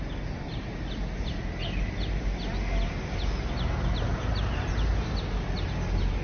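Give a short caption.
Street ambience.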